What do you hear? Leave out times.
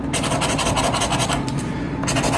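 A coin scratching the coating off a paper scratch-off lottery ticket in rapid back-and-forth strokes, in runs broken by a few short pauses.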